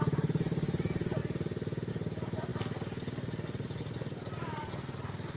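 A small engine running with a rapid, even chugging that grows steadily fainter.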